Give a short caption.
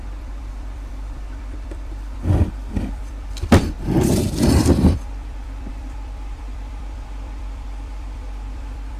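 Washing-machine universal motor running steadily on the bench with a low hum.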